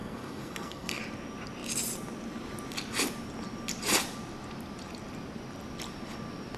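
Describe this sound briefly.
Someone eating saucy black bean noodles with metal chopsticks from a ceramic bowl.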